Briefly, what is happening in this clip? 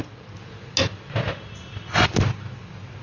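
Metal spoon scraping and knocking against the inside of an aluminium pressure cooker while stirring a wet vegetable mix: a string of short, irregular clinks and scrapes.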